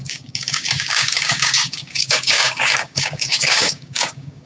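The plastic wrapper of a 2017-18 Upper Deck Series 1 hockey card pack being torn open and crinkled by hand: a run of rough tearing and rustling for about four seconds.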